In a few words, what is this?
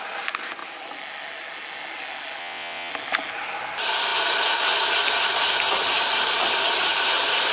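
ambient noise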